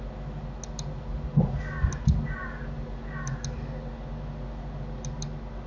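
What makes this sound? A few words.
computer mouse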